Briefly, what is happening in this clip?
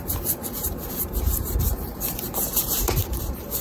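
Pokémon trading cards handled by hand: card stock rubbing and sliding against card and table, with soft taps.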